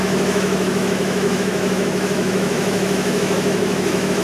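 River cruise boat's engine running steadily, heard on board: a loud, even drone with a steady low hum and a second tone above it.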